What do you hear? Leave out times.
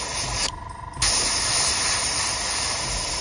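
Gravity-feed airbrush spraying paint.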